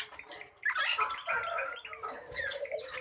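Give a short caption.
Plum-headed parakeets calling: shrill squawks and warbling chatter in a string of short bursts with brief gaps between.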